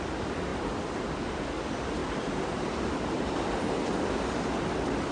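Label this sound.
subway train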